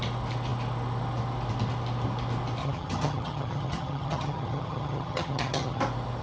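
Computer keyboard keystrokes as a name is typed: short, sharp clicks at irregular spacing, a quick cluster about five seconds in, over a steady low hum.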